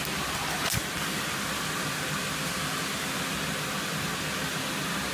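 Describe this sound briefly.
High-frequency tarpaulin welding machine running with a steady hum.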